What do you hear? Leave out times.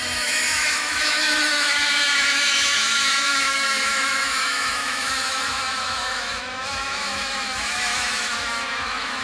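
Several 26 cc two-stroke petrol engines of radio-controlled racing catamaran/tunnel boats running flat out, a high engine whine whose pitch rises and falls as the boats run the course.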